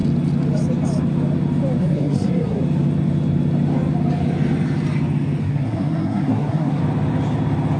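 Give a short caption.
Underfloor diesel engine of a Class 156 Super Sprinter diesel multiple unit, heard from inside the passenger saloon, running with a loud, steady low drone.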